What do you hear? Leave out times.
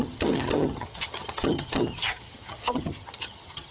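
A large knife cutting and splitting a green bamboo tube: many sharp knocks of the blade striking the bamboo.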